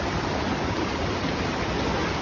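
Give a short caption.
Steady rushing of a waterfall and the river below it, an even wash of water noise.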